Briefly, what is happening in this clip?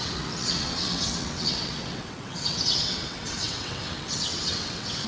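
Small birds chirping.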